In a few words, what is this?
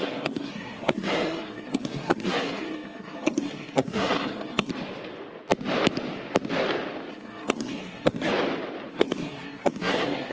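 firework cake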